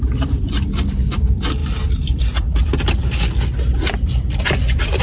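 Eating and food-handling noises close to the microphone: a run of small clicks and crackles from chicken wings being pulled apart and food being handled, over a low steady rumble.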